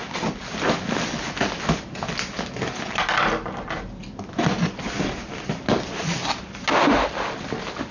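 A cardboard shipping box being handled, tipped and scraped on a wooden tabletop, with irregular rustling, scraping and a few clicks; near the end, clear plastic packing wrap crinkles as it is pulled from the box.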